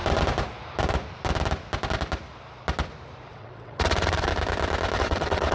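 Type 87 self-propelled anti-aircraft guns firing their twin 35 mm Oerlikon KDA autocannons in rapid bursts. Several short bursts come in the first two seconds or so and a single shot near three seconds, then a long burst of about two seconds starts about four seconds in.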